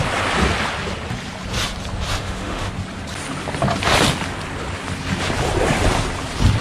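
Tarp rustling and crinkling as it is pulled and tucked over the edge of a small plastic boat hull, in several short bursts, the loudest a little after four seconds in. Wind buffets the microphone, with surf washing behind.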